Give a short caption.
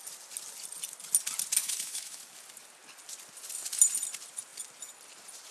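Footsteps and running paws crunching and rustling through dry fallen leaves, in irregular bursts.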